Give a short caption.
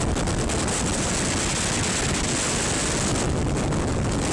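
Steady rush of wind over the microphone of a BMW R1200GS Adventure motorcycle riding at speed on a dual carriageway, with the bike's engine and tyre noise beneath it.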